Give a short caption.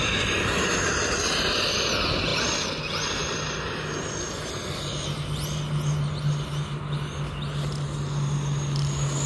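RC car driving and drifting on sandy dirt: a motor whine that rises and falls over a steady hiss of tyres spraying grit.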